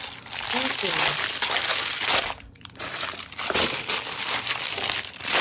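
Plastic packaging crinkling and rustling in irregular bursts as store-bought items are handled and unwrapped.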